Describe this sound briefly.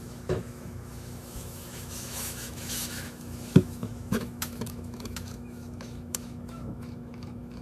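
A hungry stray kitten meowing now and then. Between the calls there is handling noise.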